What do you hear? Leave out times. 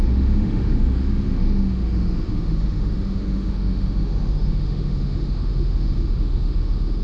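Mercedes-Benz W124 E320's straight-six engine, heard from inside the car as the gas pedal is pressed: the revs swell and fall back but won't climb past about 1,500 rpm, a fault in the engine.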